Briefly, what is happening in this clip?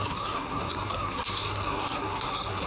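Close-up wet chewing and lip-smacking of tender braised pork hock, with frequent small mouth clicks, over a steady low hum.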